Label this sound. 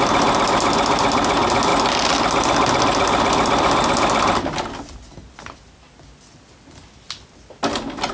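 sewing machine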